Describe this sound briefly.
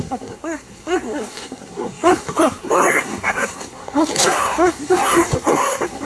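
A litter of Tamaskan puppies whimpering and squeaking as they jostle to get at their mother's teats to nurse, many short high-pitched whines overlapping without a break.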